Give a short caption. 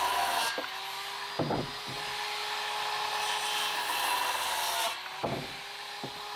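Handheld electric circular saw running steadily and cutting across lumber boards, its motor pitch sagging briefly several times as the blade bites into the wood. About ten sharp wooden knocks are scattered through.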